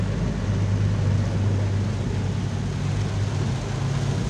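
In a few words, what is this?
truck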